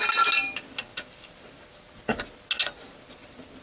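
A steel wrench clinking on the metal of the CVT transmission pan's drain plug as it is tightened. A cluster of ringing metallic clinks comes first, then three short separate ticks.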